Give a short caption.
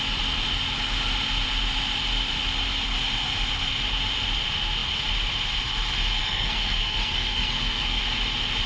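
Dual-sport motorcycle riding along at a steady speed, its single-cylinder engine running under a constant rush of wind on the microphone.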